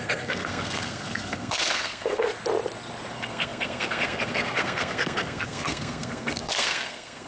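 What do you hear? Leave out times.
A dog panting fast and hard close by. Five sharp cracks are scattered through it.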